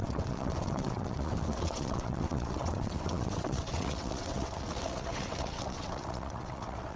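Wind buffeting the microphone over a steady low rumble and crunching of tyres rolling along a gravel road.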